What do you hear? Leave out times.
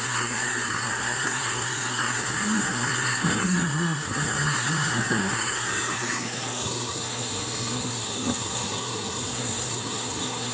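FM radio static from a Yamaha CR-640 receiver's tuner as the dial is turned between stations: a steady hiss.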